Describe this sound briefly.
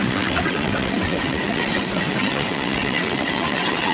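Freight train's tank cars and covered hoppers rolling past: a steady rumble of wheels on rails with a dense clickety-clack of wheels over the rail joints.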